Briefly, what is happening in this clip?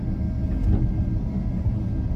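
Caterpillar 305.5E2 mini excavator's diesel engine running steadily at working revs while it digs the ditch and swings soil to the side, its pitch shifting slightly with the load.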